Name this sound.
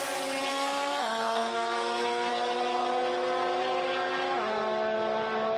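race car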